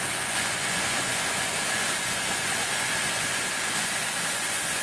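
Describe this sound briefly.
Large vertical band-saw mill running with its blade cutting through a big teak slab: a steady hissing rasp of blade in wood, with a faint high whine held throughout.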